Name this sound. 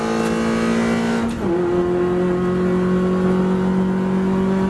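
car engine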